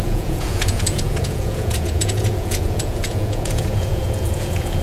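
Small scattered clicks and rattles of camera gear being handled: a cable unplugged and a metal tripod with a mounted camera picked up. A steady low hum runs underneath.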